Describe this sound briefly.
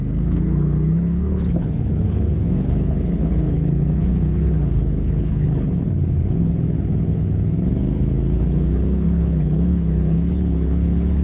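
Side-by-side UTV engine running at low revs on a slow trail climb, its pitch rising and falling with the throttle.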